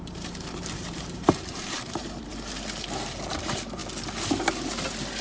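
Plastic packaging crinkling and rustling as hands pull open the wrapping around an item in a cardboard box, with a few sharp clicks, the loudest about a second in.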